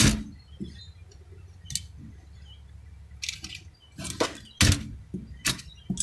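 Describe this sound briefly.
Plastic keycaps being pulled and snapped off an old Logitech PS2 keyboard by hand.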